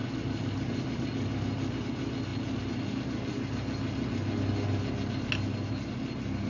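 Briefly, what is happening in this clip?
A lathe built around 1929–1930, running steadily with a low hum while a tool takes a hand-fed facing cut across a steel workpiece, cleaning off the mill scale.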